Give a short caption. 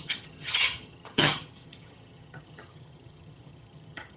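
Makeup brushes and containers clattering as someone rummages through them for a brush.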